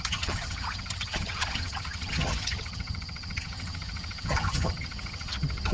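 A hooked crappie splashing and thrashing at the water's surface as it is reeled in and swung out of the water, with a thump near the end.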